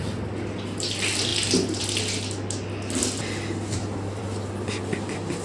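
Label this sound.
water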